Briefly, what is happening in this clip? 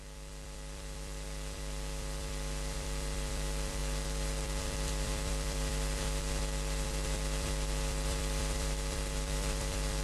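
Steady electrical mains hum.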